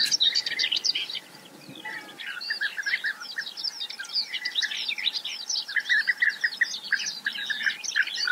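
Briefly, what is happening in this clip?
A colony of European bee-eaters calling together: a dense run of short, overlapping chirps.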